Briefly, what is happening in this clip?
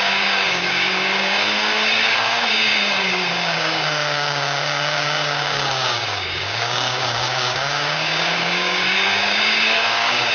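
Onboard engine of an Outlaw stock car racing round an oval, the revs climbing and falling away lap after lap as it accelerates and lifts off.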